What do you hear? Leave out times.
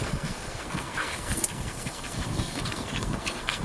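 Dog panting, tired out.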